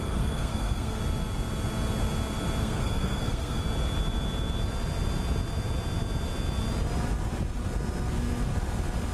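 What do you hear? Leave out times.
Motor and propeller of a small FPV aircraft whining steadily, heard from its onboard camera under heavy wind rush.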